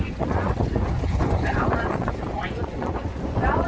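Tour boat's engine running with a steady low rumble while underway, and wind buffeting the microphone.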